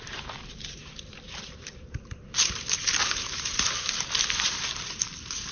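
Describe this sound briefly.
Footsteps over dry garden ground.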